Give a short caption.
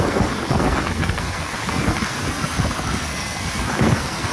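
Sea waves breaking and foaming up a sandy beach, with wind on the microphone.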